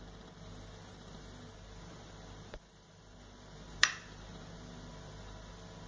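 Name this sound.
click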